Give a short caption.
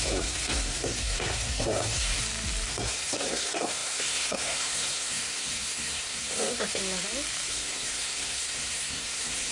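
Tempering for lemon rice sizzling steadily in hot oil in a steel kadai, while a ladle stirs and scrapes the pan in short, irregular strokes.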